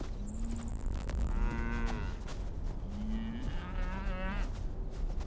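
Cattle mooing: about four calls from the herd, one after another, some short and low, others longer with the pitch bending up and down.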